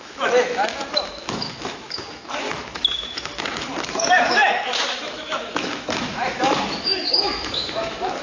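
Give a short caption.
A basketball being dribbled on a sports-hall floor during play, with repeated bounces and footfalls, brief high squeaks of shoes on the court, and players calling out.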